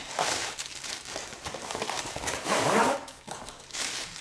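Packaging and a nylon carrying bag being handled as light stands are unpacked: irregular knocks, clicks and rustling. The loudest rustle and scrape comes about three seconds in.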